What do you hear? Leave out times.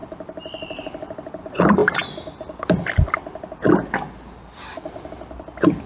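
Coolant glugging steadily as it is poured from a bottle into a plastic measuring jug, with about five sharp plastic knocks along the way.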